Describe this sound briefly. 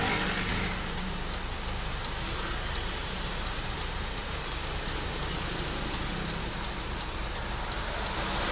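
Street traffic at a junction: a steady hum of engines and tyres.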